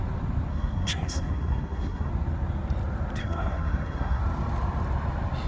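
A low, steady background rumble with a few faint, short clicks.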